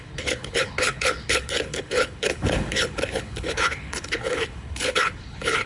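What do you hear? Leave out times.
Wooden pestle pounding salt, red chillies and garlic in a mortar.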